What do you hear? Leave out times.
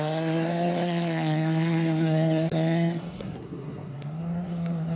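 Rally cars at full throttle on a gravel stage.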